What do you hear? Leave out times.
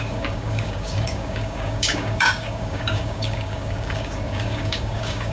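Spoons and forks clinking and scraping against ceramic plates and bowls as several people eat, a scatter of sharp clicks over a steady low hum.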